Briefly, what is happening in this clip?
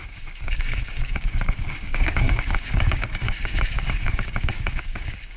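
Mountain bike riding downhill over a snowy trail: tyres crunching through snow and slush, with a rattle of small clicks from the bike and a low rumble.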